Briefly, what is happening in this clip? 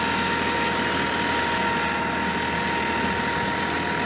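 Massey Ferguson 1433 compact tractor's diesel engine running steadily under load while climbing through brush, heard from the driver's seat.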